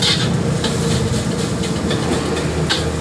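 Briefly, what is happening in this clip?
Egg and rice sizzling in a hot steel wok for nasi goreng. A metal wok spatula scrapes and knocks against the wok many times as the food is stir-fried.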